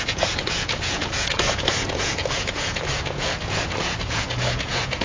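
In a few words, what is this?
spray bottle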